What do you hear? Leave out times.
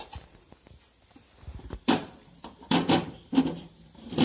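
Peeled ripe bananas tipped from a large metal basin, thudding and sliding into a leaf-lined cooking pot.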